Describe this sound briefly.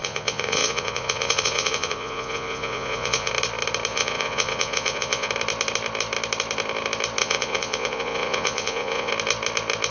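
2005 Honda CR85RB's 85cc single-cylinder two-stroke engine idling on its stock exhaust, still warming up from a cold start.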